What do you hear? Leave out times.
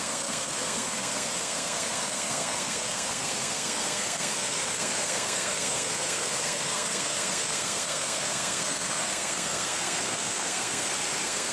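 Waterfall crashing onto a rocky pool.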